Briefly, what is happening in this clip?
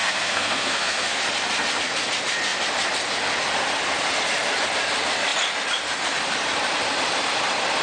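Union Pacific freight train's cars (boxcars, covered hoppers and autoracks) rolling past on the rails: a steady noise of steel wheels, trucks and couplers.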